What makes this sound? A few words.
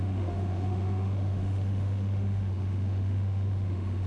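tractor engine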